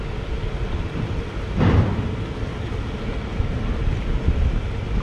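Wind buffeting the microphone as a low, uneven rumble, with a short louder rush of noise about one and a half seconds in.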